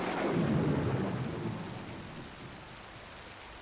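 Breakdown in a jungle track: a sampled thunderclap rolls away, falling in pitch and fading over about two seconds into a steady rain-like hiss, with no drums.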